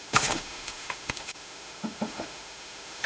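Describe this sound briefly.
Sharp metallic clacks and clicks of a Mosin-Nagant M91/30 rifle's bolt being worked.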